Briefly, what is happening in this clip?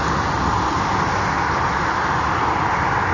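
Steady road traffic noise on wet streets.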